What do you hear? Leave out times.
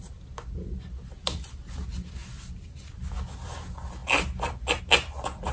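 Close handling of denim jeans: fabric rubbing and brushing with scattered small snips and clicks.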